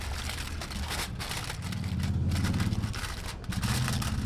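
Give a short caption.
Aluminium foil crinkling and crackling as it is pressed and crimped by hand around the rim of a flan mould.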